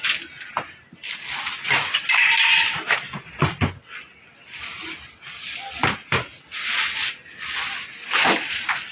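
Scattered knocks, clicks and clinks with bits of rustling, as goods are handled and rummaged through.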